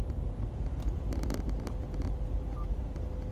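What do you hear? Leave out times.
Steady low rumble of a Freightliner Cascadia semi truck's diesel engine idling, heard inside the cab.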